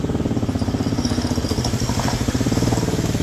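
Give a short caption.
Quad bike (ATV) engine running steadily as it is ridden.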